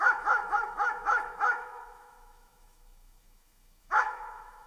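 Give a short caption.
A dog barking: a quick run of about six barks.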